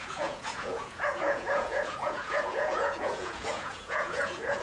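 Toy and miniature poodle puppies yipping and whining, a quick run of short high-pitched yelps, several a second.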